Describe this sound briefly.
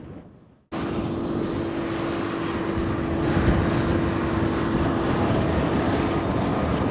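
Jet airliner on landing approach.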